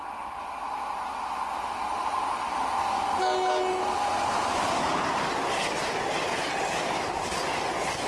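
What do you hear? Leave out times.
Amtrak train hauled by an AEM7 electric locomotive passing at about 90 mph: a loud rush of wheels and air.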